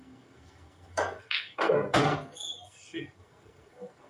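A few short, loud vocal outbursts about a second in, with no clear words.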